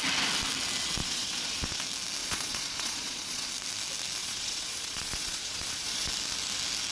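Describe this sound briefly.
Robotic wire-fed arc welding: the arc crackles and hisses steadily as the torch lays a seam on a steel plate.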